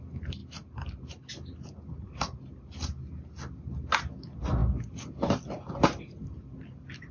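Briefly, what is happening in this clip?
Clear slime being kneaded, pressed flat and stretched by hand, giving irregular sticky clicks and pops.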